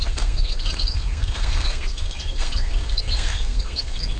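Small birds twittering steadily in many short, high chirps over a low outdoor rumble, with a few short scratches as an Ethiopian wolf paws at dry earth.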